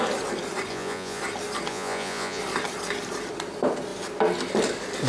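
Wooden spoon stirring thick caramel sauce in a stainless steel saucepan: a soft, steady scraping and sloshing, with a few light knocks of the spoon against the pan about four seconds in.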